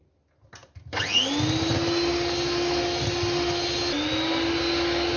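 Electric hand mixer switched on about a second in, its motor whine rising to speed and then running steadily as the beaters whisk a frothy egg, sugar and oil cake batter.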